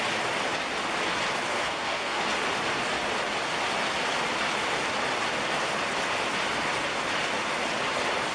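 Heavy rain pouring steadily onto leafy trees and a wooden deck: a dense, even hiss with no breaks.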